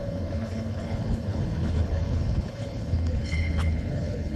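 A vehicle running past with a steady, heavy low rumble. Two brief high ringing tones come about three and a half seconds in and again near the end.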